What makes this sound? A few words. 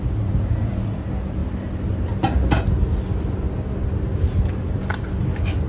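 utensils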